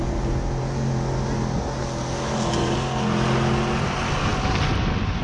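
Ford F-150's 5.0 V8 engine held at high revs, its pitch climbing just before and then staying steady, while the truck spins donuts on loose beach sand. From about two seconds in, a rising hiss of spinning tyres throwing sand joins it.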